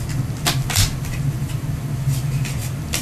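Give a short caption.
Trading cards being flipped through by hand: a few sharp flicks and snaps as cards slide off the stack, over a steady low hum.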